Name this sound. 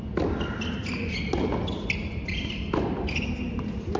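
tennis ball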